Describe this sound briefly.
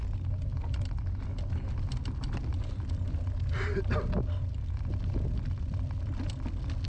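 Bicycle riding along a rough path: a steady low rumble from the ride, with frequent small rattles and clicks.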